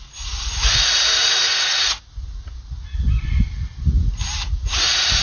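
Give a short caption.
Plastic zip tie being pulled through its ratchet head, a steady buzzy zipping in two long pulls that each stop abruptly, with shorter bursts around them, over handling rumble.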